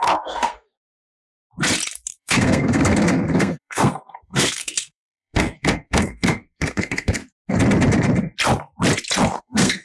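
Close-miked crackling and squelching in short bursts with silent gaps between, from a gel squishy toy filled with water beads being squeezed and pulled. Two longer bursts come about two and a half and seven and a half seconds in.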